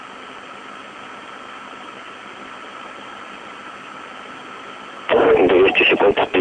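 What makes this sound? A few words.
radio hiss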